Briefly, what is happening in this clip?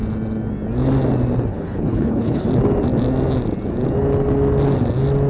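Durafly Tundra RC plane's electric motor and propeller running in flight, the pitch dropping and rising again several times, with wind rushing over the onboard microphone.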